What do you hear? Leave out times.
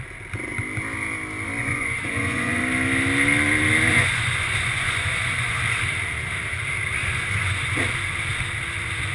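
Honda 250cc two-stroke off-road engine accelerating up through the gears, revs climbing and dropping back at each shift, over wind buffeting the helmet-mounted microphone. Two runs of upshifts, with a steadier cruise between them.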